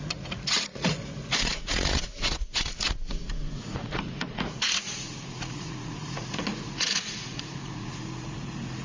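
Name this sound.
power drill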